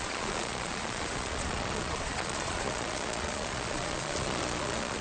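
Steady rain falling, with a few single drop ticks standing out.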